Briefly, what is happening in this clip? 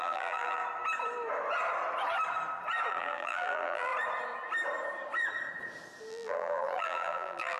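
Dog yelping and barking almost without pause in high-pitched, squealing calls, excited while running an agility course.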